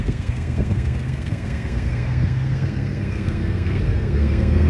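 Road vehicle engine running close by, a low steady hum whose pitch rises near the end as it speeds up.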